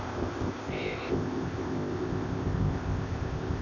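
Wind buffeting the microphone, heard as a low rumble, with a faint steady hum underneath.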